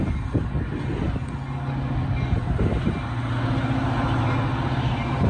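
Metra bilevel commuter cars rolling past at close range, with the wheels clicking over rail joints. A steady low hum sets in about one and a half seconds in and fades near the end, over a rumble of wind on the microphone.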